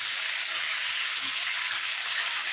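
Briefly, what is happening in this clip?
Oil sizzling steadily as sliced onions, tomatoes and garlic fry in a metal pan. A metal spatula scrapes and clinks against the pan again and again as peeled boiled eggs are stirred through.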